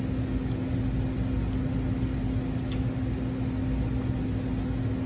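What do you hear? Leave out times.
Steady low machine hum with one constant tone, unchanged throughout, and a few faint ticks over it.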